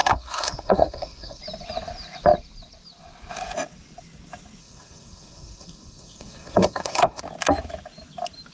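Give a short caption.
A carrot being peeled with a knife, faint scraping.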